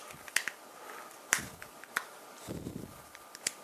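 Plastic key fob shell being snapped shut over a small transmitter board: several sharp plastic clicks, the loudest right at the start, with a brief low rustle of handling about three seconds in.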